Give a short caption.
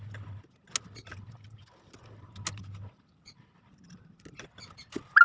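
Hands handling and snipping electrical wire with cutters: scattered clicks, snips and rustles as the leads of a replacement washing-machine capacitor are cut and twisted together.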